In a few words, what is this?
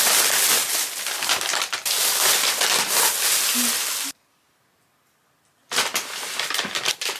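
paper bag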